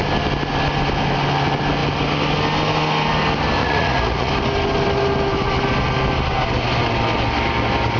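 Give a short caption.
Snowmobile engine running under way, loud and steady.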